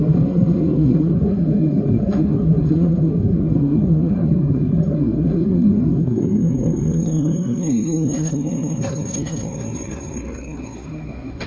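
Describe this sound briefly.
Sanriku Railway 36-100 series diesel railcar running and slowing into a station, heard from inside: a steady rumble of engine and wheels with scattered clicks over rail joints and points.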